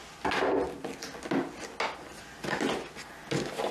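Cardboard product box being handled and opened on a table: irregular knocks and scrapes, the loudest about half a second in.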